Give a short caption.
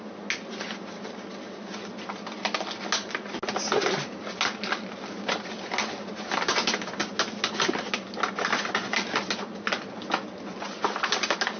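Brown kraft paper wrapping and paper parts bags being unwrapped and handled: irregular crinkling and crackling throughout.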